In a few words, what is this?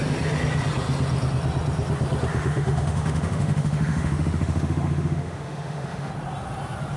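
vehicle engine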